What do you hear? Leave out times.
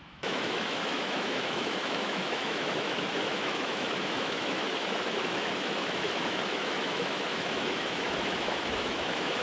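Shallow stream flowing over stones.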